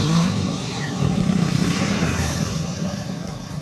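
Motorcycle engine heard close to its exhaust, revved twice in quick throttle blips, then settling back to a steady idle that grows fainter near the end.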